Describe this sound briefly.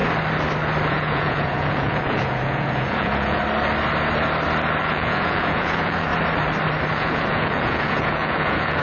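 Honda Magna motorcycle's V4 engine running at road speed, heard under heavy wind rush on the microphone.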